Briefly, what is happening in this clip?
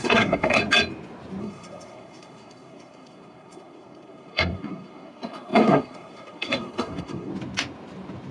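Workbench handling sounds as wooden knife-handle scales are clamped onto a steel tang with a steel bar clamp.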